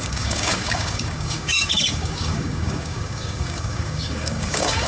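A short, high-pitched animal call about two seconds in, over a steady low rumble.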